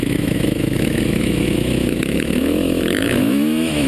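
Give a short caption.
Dirt bike engine running hard.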